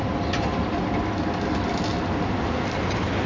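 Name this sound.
vehicle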